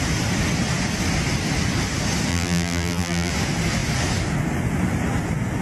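Loud, steady rushing of a muddy flash-flood torrent. About four seconds in, the sound turns duller as its highest hiss drops away.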